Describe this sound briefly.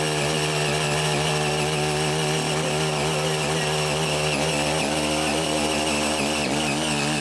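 Small 3.3 hp gasoline engine of a CY80 mini power tiller running steadily at working speed while its six rotary tines till red clay, the engine pitch wavering slightly now and then.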